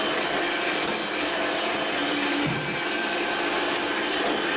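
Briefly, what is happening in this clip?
Roomba robot vacuum running with a steady whirring hum, broken by a few brief knocks.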